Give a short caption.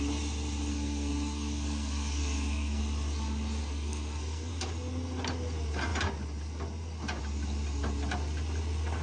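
Matador crawler excavator's diesel engine running steadily.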